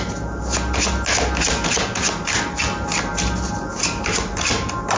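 A tarot deck being shuffled by hand: an uneven run of soft card flicks and slaps, several a second.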